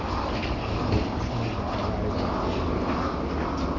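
Wheeled suitcases rolling and feet walking on the ribbed floor of an airport jet bridge, a steady rumble with light ticking, over a murmur of passengers.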